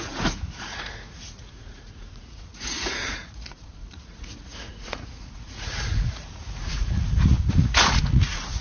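Handling sounds of pegging out a nylon tent flysheet on grass: the fabric rustling, short scrapes and knocks, and footsteps. From about five and a half seconds in it gets louder, with muffled low rumbling and thumps.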